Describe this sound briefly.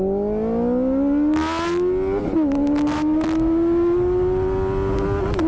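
Benelli 600i inline-four engine through an SC Project slip-on exhaust, accelerating hard under load.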